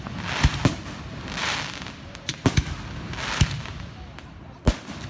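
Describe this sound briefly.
Aerial fireworks display.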